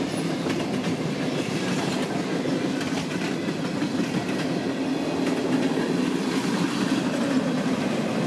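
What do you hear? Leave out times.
Freight cars of a CSX mixed freight rolling steadily past: a continuous rumble of steel wheels on rail, with clicking as the wheels cross rail joints.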